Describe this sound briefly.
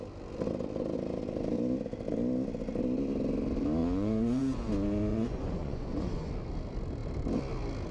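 GasGas dirt bike engine being ridden, its pitch rising and falling many times as the throttle is opened and closed.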